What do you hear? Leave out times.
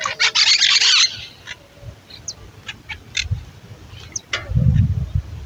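Close hand-handling noises from baiting a fishing hook.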